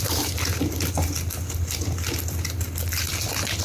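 Guinea pigs chewing and tearing leafy greens: faint, irregular crunching and nibbling clicks over a low steady hum.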